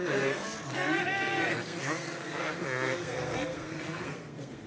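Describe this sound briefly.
Motocross dirt bikes racing on a track, several engines revving up and falling off repeatedly through jumps and corners.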